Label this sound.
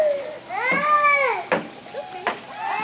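children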